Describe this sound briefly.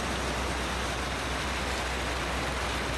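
Small waves of the Gulf surf washing onto the beach.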